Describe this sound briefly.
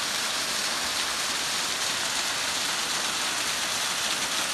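Small waterfall splashing steadily down granite into a rock pool, running after a good rain: an even rushing hiss.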